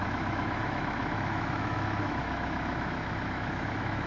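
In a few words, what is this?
backhoe loader engine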